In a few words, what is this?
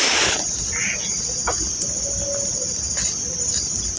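insects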